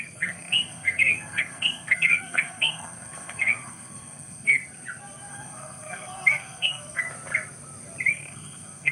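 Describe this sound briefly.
Wild birds chirping: many short, sharp chirps in quick succession, with softer chattering calls in patches and a steady high hiss underneath.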